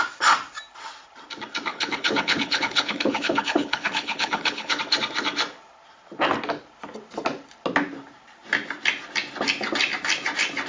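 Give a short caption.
Small beech plane wedge being shaped by hand with fast back-and-forth abrasive strokes, wood rubbing against a rasp or abrasive. It comes in several runs of quick strokes separated by short pauses.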